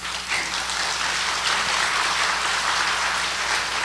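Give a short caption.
A congregation applauding.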